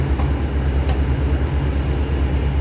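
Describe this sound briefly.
A steady low rumbling hum with an even hiss over it, unchanging and without distinct events.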